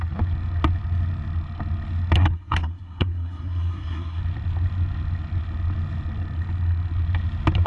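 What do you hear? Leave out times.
A sailboat's inboard engine running steadily with a low drone.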